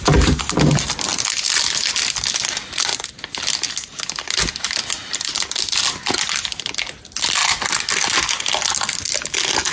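Crinkling and tearing of a 1990 NFL Pro Set trading-card pack wrapper as fingers pick at its tightly sealed end, which will not rip cleanly along the seam. Irregular crackling, with a brief pause about three-quarters of the way through.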